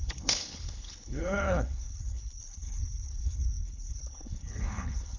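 A cowhand's short, loud shout at a cow about one and a half seconds in, then a fainter call near five seconds, over a steady low rumble.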